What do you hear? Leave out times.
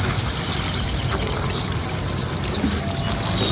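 Water lapping and trickling at the edge of the pond, stirred up by the wake of a passing RC speedboat.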